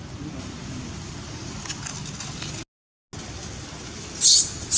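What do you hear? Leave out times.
Baby macaque screaming.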